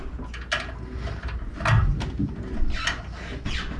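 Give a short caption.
Irregular clinks, taps and knocks of metal furnace parts and hand tools being handled.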